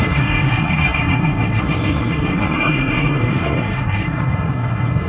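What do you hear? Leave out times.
City traffic: engines and lorries rumbling with repeated car horn toots.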